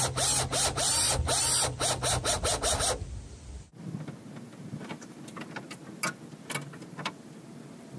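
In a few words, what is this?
cordless drill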